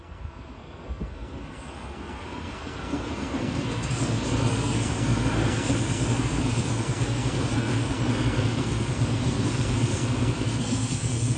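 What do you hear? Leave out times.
Tobu 10000-series electric commuter train passing at speed.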